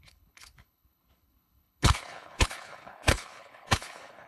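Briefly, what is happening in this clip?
Shotgun shots in a rapid course of fire.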